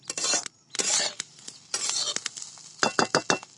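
Steel spatula scraping and stirring rice in a steel kadhai as salt is mixed in: a few swishing scrapes, then a quick run of metal clinks against the pan about three seconds in.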